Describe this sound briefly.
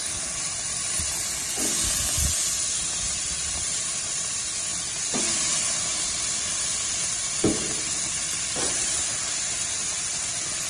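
Raw steaks and chicken sizzling on the hot grates of a Char-Broil gas grill: a steady hiss. Now and then a short knock sounds as another piece is laid on the grate.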